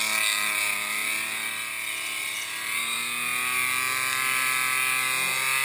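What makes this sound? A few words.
car engine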